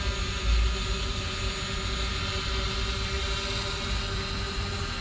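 Steady outdoor background hum with a faint, even tone through it, and a brief low rumble a little under half a second in.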